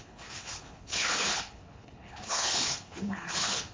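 Three hissing rips as the wrap-around vest holding a dog's Holter monitor is pulled open, the first about a second in and the last two close together.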